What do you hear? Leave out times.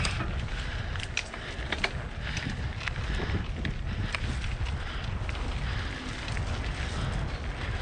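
Mountain bike ridden down a dirt singletrack.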